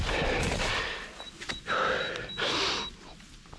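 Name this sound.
runner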